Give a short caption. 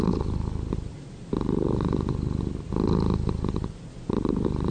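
Tabby-and-white domestic cat purring close to the microphone.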